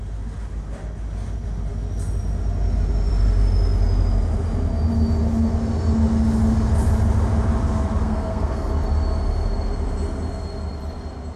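Coal train passing close by: the last hoppers clatter past on the rails, then diesel locomotives at the rear, a BNSF unit among them, go by with a deep engine rumble. The sound swells to a peak about halfway through and then fades, with a thin high wheel squeal sliding down in pitch in the first half.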